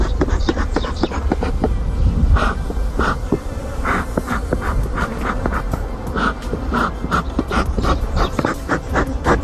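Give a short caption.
Honeybees buzzing around an open hive, single bees passing close in short buzzes.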